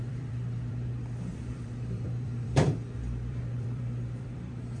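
A steady low machine hum, with one sharp knock a little past halfway.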